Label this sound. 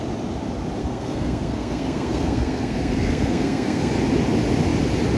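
ocean surf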